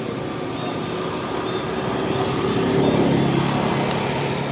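A motor vehicle's engine passing by, its steady hum growing louder to a peak about three seconds in and then fading.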